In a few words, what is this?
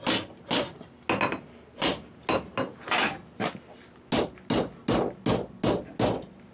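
hammer on anvil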